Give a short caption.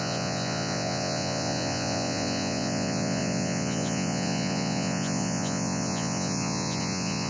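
Sonalika tractor's diesel engine running steadily with a loaded soil trolley hitched behind, its note wavering a little.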